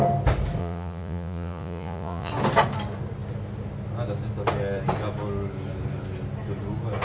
St. Gallen (CH), restaurant kitchen
inside recording, kitchen of restaurant "Zum Goldenen Schäfli" (recommended!).
recorded june 27th, 2008, around 10 p. m.
project: "hasenbrot - a private sound diary"
St. Gallen, Switzerland